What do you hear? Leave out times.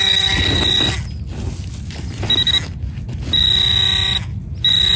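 Handheld metal-detecting pinpointer probe sounding its high, steady buzzing alert in four bursts, one of them short, as it is poked through wood chips. The alert signals metal close to its tip, here a buried penny.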